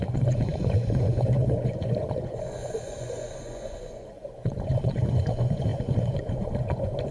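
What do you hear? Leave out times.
Scuba diver breathing through a regulator, underwater: a short hiss on each inhale.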